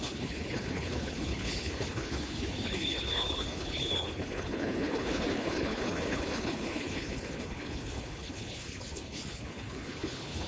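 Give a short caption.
Freight train of tank cars rolling past: a steady rumble of steel wheels on rail.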